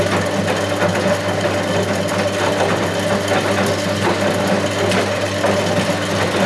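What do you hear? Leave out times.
A 1964 Miele Automatic 416 front-loading washing machine running a wash.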